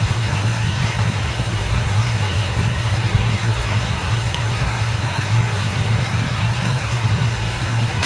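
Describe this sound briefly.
A steady low hum, with a faint scraping hiss of fettuccine being stirred in a stainless-steel skillet.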